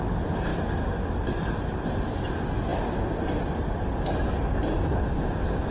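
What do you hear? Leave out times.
Norfolk Southern freight train of covered hoppers and gondolas rolling past on the rails.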